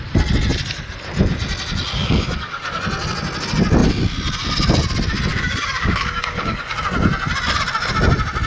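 Electric motor and gears of a 1/16-scale RC rock crawler whining as it climbs over rocks, the pitch wavering with throttle and rising about halfway through. Irregular low thumps of wind buffeting the microphone run underneath and are the loudest sounds.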